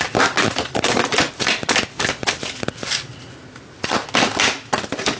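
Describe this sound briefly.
A deck of oracle cards being shuffled by hand: two spells of rapid card-on-card flicking with a brief pause between.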